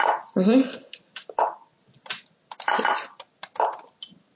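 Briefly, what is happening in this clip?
Lichess move and capture sounds: a quick run of about ten short wooden clacks, one for each piece moved or taken in rapid play.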